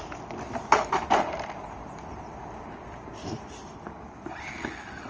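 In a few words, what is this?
footsteps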